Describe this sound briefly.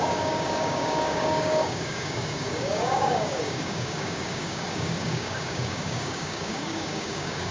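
Cardboard box cutting machine running: a steady blowing hiss with a constant high whine.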